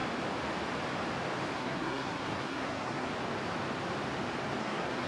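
Rain hitting the roof hard, heard as a steady, even hiss, with a short louder sound right at the start.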